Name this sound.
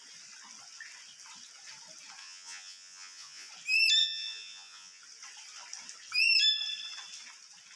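lory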